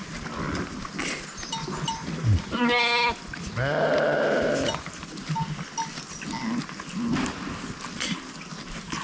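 Goats bleating: a short loud bleat about three seconds in, then a longer quavering bleat just after, with soft shuffling of the herd around them.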